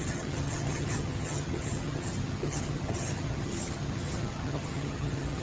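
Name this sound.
brush strokes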